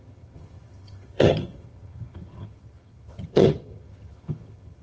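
A small plastic hand-gel bottle flipped and smacking down on a tabletop twice, about two seconds apart, each landing sharp with a brief ringing tone, followed by a lighter knock as it tips over or is picked up.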